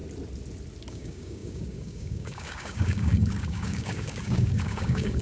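Muddy puddle water splashing and churning as a hand scrubs a toy through it, starting about halfway through and continuing.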